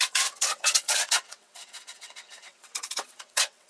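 Corrugated plastic exhaust hose being pulled off its window fitting: a quick run of crackling clicks and scrapes for about the first second and a half, then scattered handling clicks with one sharper click near the end.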